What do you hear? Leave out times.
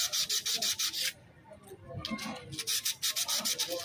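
Sandpaper held by hand against a motorcycle camshaft spinning in an electric drill, rasping in a fast even rhythm as the ground cam lobe is smoothed to a finish. The rubbing stops briefly and starts again several times.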